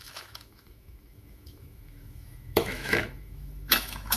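A plate scraping and clinking and a plastic bag rustling as chopped rosemary is tipped into a bag of meat and onion. It is faint at first, then a few short clatters and rustles come from about two and a half seconds in.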